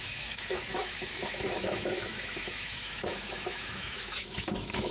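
Tap water running into a stainless steel kitchen sink as dishes and the sink are washed by hand. A few sharp knocks of dishes in the sink come about three seconds in and near the end.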